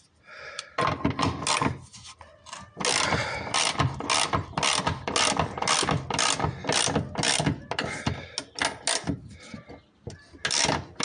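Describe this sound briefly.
Socket ratchet wrench clicking in fast bursts as it is swung back and forth, running out a suspension bolt on the car's rear axle, with short pauses between the runs of strokes.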